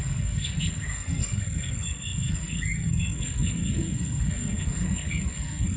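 Outdoor tree-canopy ambience: a low, uneven rumble with small birds giving short rising chirps and ticks here and there, over a steady high insect-like whine.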